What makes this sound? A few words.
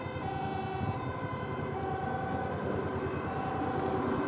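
siren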